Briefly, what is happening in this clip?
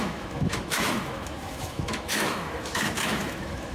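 Pneumatic impact wrench undoing the bolts of a steel motorcycle shipping crate, running in several short bursts with the pitch falling as it spins down.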